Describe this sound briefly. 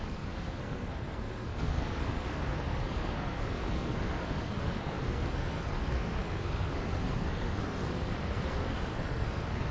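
Steady rushing of a waterfall, an even hiss-like noise of falling water with no distinct splashes.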